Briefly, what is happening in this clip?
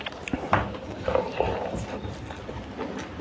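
Close-up eating sounds of a mutton curry meal: a person biting and chewing.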